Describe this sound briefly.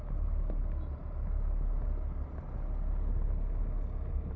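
Steady low rumble of a vehicle in motion, its loudness wavering slightly.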